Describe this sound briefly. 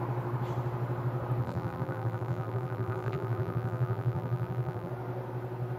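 Ventisol Wind Premium ceiling fan running.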